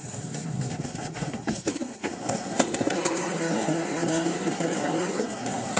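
Print-shop work sounds: large paper sheets rustling, flapping and being stacked in quick, irregular handling noises, over a steady low machine hum.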